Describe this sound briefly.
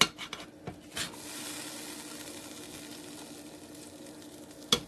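A metal fork and table knife clicking and scraping against a slow-cooker crock while pushing onion rings and seasoning off a cooked pork loin roast.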